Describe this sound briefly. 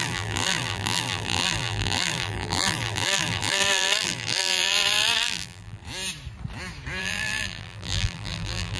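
Small two-stroke engine of a gas-powered large-scale RC car revving, its pitch sweeping up and down with the throttle in quick repeated blips.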